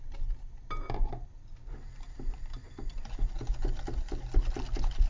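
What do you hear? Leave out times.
Wire whisk beating an egg-yolk, sugar and pudding-powder mixture in a glass bowl.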